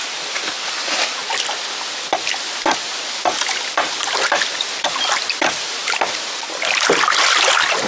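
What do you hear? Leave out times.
Sharp knocks and clatter in a boat.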